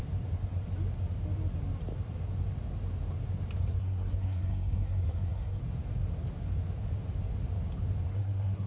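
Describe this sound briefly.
Steady cabin rumble of the L0 series superconducting maglev train accelerating from about 150 to over 200 km/h, around the speed where it leaves its rubber tyres for levitated running.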